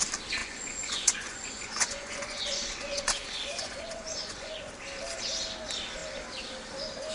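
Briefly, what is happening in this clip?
Wild birds chirping, with many short falling chirps throughout and a few sharp clicks.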